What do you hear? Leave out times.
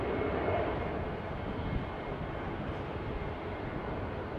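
Rolls-Royce Trent XWB turbofans of an Airbus A350-900 running at low power as the airliner taxis: a steady rumble and hiss with a faint high whine.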